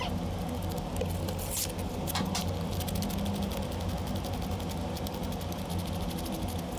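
Fine sandpaper rubbing lightly on a small blue carving-wax model, over a steady low hum. A few sharp clicks come about one and a half and two and a half seconds in.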